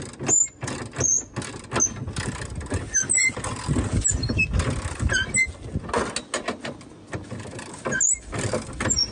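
Irregular mechanical clatter: sharp clicks and knocks, with short high squeaks scattered through.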